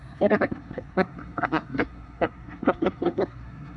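A small flock of Indian Runner ducks foraging in grass, giving a rapid, irregular run of short, soft quacks and chattering calls, several a second.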